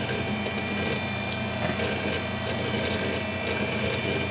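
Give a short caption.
Old desktop computer's cooling fans and hard drive running with a steady hum and whine.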